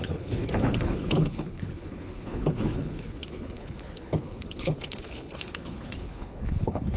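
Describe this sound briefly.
Irregular clicks, knocks and light clinks of a just-caught fish and fishing tackle being handled in the hull of a small wooden boat.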